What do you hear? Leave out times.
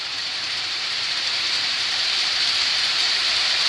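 Model train running on the layout's track.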